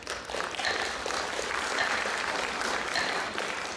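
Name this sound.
metronome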